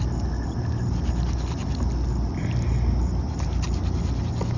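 A knife scraping and slicing channel catfish meat off the thin skin against a wooden board, with a few small clicks.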